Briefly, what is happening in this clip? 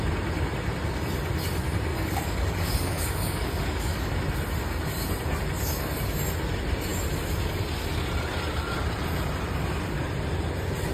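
A goods train of Indian Railways open freight wagons rolling past at high speed.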